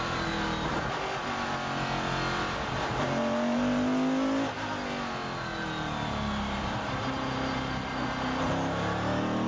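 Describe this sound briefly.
Superlite Eagle Coupe race car's engine heard from inside the cockpit at full racing pace. The revs climb again and again, with sharp breaks at the gear changes.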